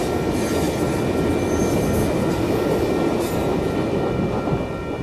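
Passenger cars of a Kansas City Southern business train rolling past and away, their wheels rumbling on the rail with a few thin steady ringing tones over the noise. The sound stays loud and eases only slightly near the end.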